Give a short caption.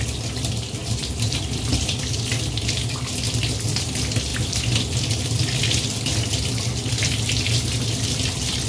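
Bathtub tap running, its stream splashing onto a small hand-held plate and into the tub.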